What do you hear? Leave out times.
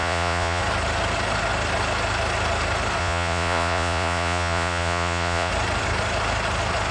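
Kato mobile crane's diesel engine running steadily as it lifts a horse trailer on slings.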